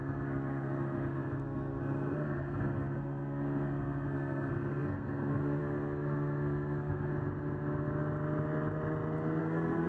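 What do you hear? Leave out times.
Ski-Doo Summit 600 Sport snowmobile's two-stroke engine running under load through deep snow, mostly at a steady pitch.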